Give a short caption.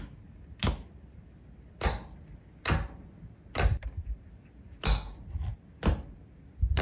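Slime being worked by hand: a busy run of crackling and squelching pops.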